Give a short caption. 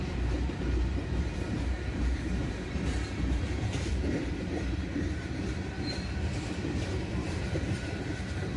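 Freight cars of a long, slow-moving freight train rolling past close by: a steady rumble of steel wheels on rail, with scattered clicks as wheels cross rail joints and brief faint high wheel squeals.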